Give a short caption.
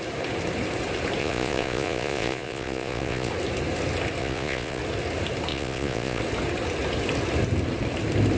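Steady rain hiss.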